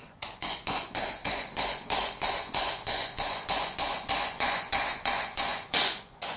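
A claw hammer striking metal at a dirt bike's rear axle: a steady run of sharp blows, about three a second, to loosen and knock out the axle so the rear wheel can come off.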